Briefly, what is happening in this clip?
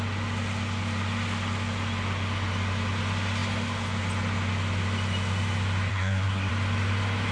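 Komatsu D58E bulldozer's diesel engine running steadily with a strong low hum, slowly getting louder.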